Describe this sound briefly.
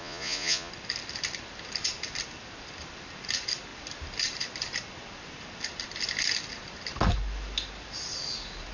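MGC Square-1 puzzle being turned at speed.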